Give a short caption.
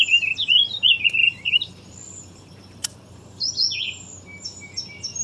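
Songbirds singing in short, trilled and warbling phrases, one burst after another with brief pauses between.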